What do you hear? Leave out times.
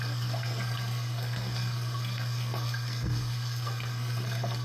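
Water running steadily from a tap, an even hiss over a low hum.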